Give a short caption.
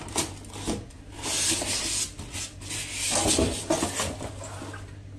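A PFS-300 impulse bag sealer being unboxed: cardboard box flaps and paper packing rustling and scraping, with scattered knocks and clatter as the metal sealer and the box are handled and set down.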